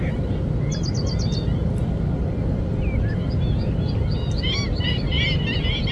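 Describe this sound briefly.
Birds calling over a steady low rumble.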